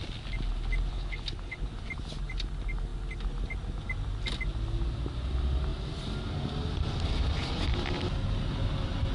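Car engine and road rumble heard from inside the cabin while driving slowly. A light ticking about three times a second stops about halfway through. The engine note rises in the second half, with a couple of sharp thumps near the end.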